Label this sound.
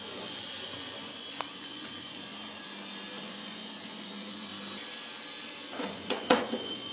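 electrical hum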